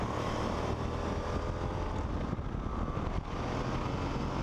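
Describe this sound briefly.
Motorcycle engine running on the move, its revs rising and falling through the bends, with strong wind noise on the microphone.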